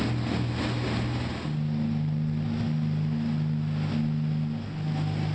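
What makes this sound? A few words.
boat engine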